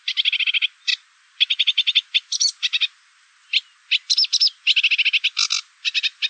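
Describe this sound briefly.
Sedge warbler singing.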